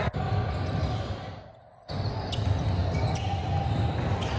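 Basketball bouncing on a gym court amid the general noise of a game, with a few short squeaks; the sound drops away briefly about two seconds in.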